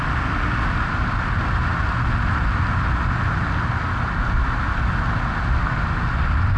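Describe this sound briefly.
Steady outdoor background noise.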